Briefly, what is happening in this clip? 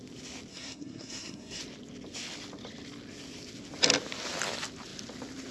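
Handling noise from fishing tackle as a rig with a two-ounce sinker is tied in a kayak: a few short clicks and knocks over a steady low hum.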